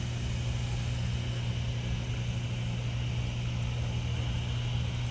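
Steady low mechanical hum over an even background hiss, with a faint, steady high-pitched drone above it.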